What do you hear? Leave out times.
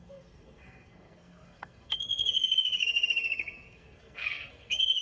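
White-throated kingfisher calling.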